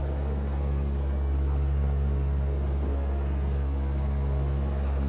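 Open-sided zoo tram rolling along, its motor a steady low drone.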